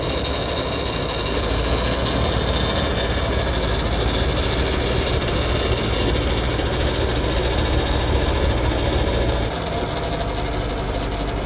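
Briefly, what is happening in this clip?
New Holland L85 tractor's diesel engine idling.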